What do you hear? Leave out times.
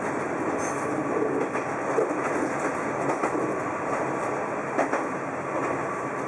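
Diesel railcar running along a single-track line: a steady rumble of the train with the clickety-clack of its wheels over rail joints.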